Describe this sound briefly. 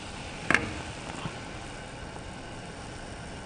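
Pot of tomato and chicken-stock soup at a rapid boil, bubbling steadily.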